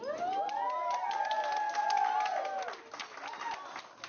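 A roomful of guests cheering and whooping with clapping, many voices at once; it dies away about three seconds in.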